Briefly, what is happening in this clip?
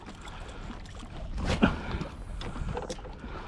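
Water lapping and splashing against a kayak hull, with wind rumbling on the microphone.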